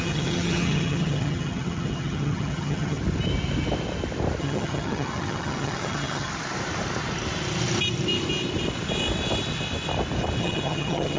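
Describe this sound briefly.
Road and traffic noise from a moving vehicle: a steady engine and tyre rumble.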